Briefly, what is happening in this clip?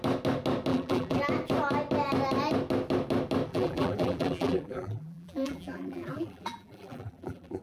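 A spoon and spatula scraping and knocking batter out of a plastic food processor bowl into a glass loaf dish: a long run of separate clicks and knocks, some sharp, some soft.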